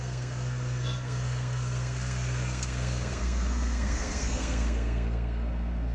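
Motor vehicle engine running with road noise, a steady low hum that drops to a lower pitch about halfway through.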